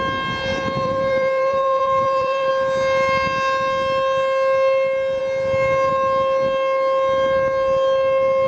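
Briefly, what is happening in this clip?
ASC T-128 rotating outdoor warning siren sounding one steady, unwavering tone during a test, its loudness swelling and dipping slightly as the horn rotates.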